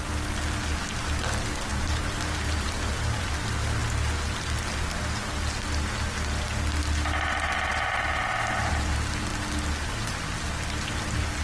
small omni microphones in the well. usual drone, rain drops and black woodpecker in the distance.